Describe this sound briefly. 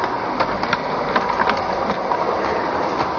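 LGB garden-scale rack-railway electric locomotive 22460 and its coaches running on model track, heard from on board: wheels clicking over the rails and the motor humming. The sound grows steadily louder.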